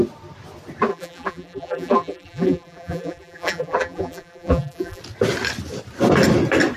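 Ducks quacking in short, irregular calls, with a louder run of quacks about six seconds in.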